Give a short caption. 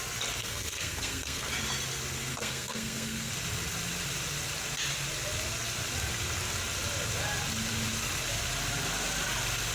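Crabs stir-frying in a steel wok: a steady sizzle, with a metal spatula and ladle scraping and clinking against the wok.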